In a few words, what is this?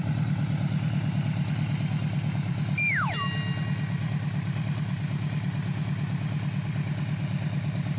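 motorcycle engine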